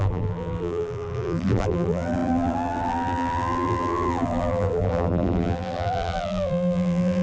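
Four brushless motors of a 5-inch FPV racing quadcopter (Lumenier 2206 2350KV on HQ 5040 three-blade props) whining as they spin, heard from the onboard camera. The pitch rises and falls repeatedly with throttle, with several quick drops and climbs, over wind rush on the microphone.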